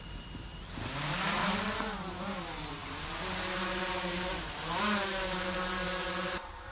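DJI Mavic 2 Zoom quadcopter taking off: a high steady motor whine at first, then the propellers' buzzing hum rises in pitch as it lifts off and wavers up and down as it hovers. Near the end the hum is steadier and quieter.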